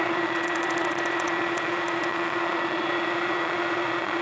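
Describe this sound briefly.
A vertical milling machine's spindle motor starts and runs steadily with a strong whine, with three brief high, scratchy bursts that fit a drill bit cutting through a thin metal disc.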